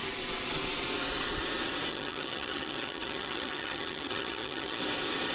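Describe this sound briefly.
Shortwave receiver audio from an SDR tuned to an AM broadcast signal on 6010 kHz: a weak station buried in dense static and rushing noise.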